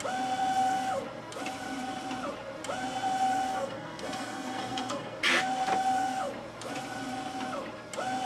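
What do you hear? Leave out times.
Direct-to-garment printer printing on two T-shirts.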